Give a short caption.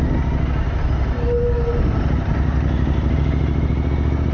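Motorcycle engine running steadily under way, a dense low rumble.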